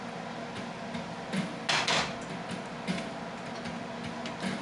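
Metal skillet set down on a glass-top electric stove: two sharp knocks close together about two seconds in, with a few lighter clicks around them.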